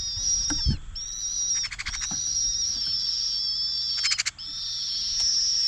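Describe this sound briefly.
Large hawk-cuckoo chick begging to be fed by its scimitar-babbler foster parent.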